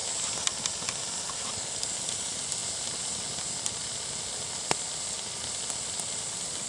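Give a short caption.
Fire-heated rock sizzling in water in a birch bark bowl, a steady high hiss as it gives off steam. A few sharp pops stand out.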